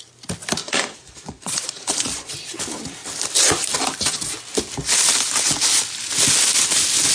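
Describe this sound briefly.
Packaging being handled while a cardboard parcel is unpacked: bubble wrap and plastic wrapping crinkling and tearing as items are lifted out. The rustling comes and goes irregularly, with a few sharp knocks.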